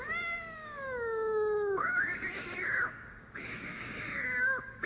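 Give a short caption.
Cats fighting.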